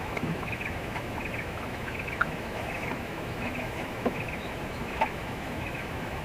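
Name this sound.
swamp ambience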